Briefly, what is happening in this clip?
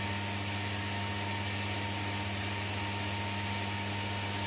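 Steady electrical hum with an even fan-like hiss inside an enclosed Ferris wheel cabin, from the cabin's climate-control unit running.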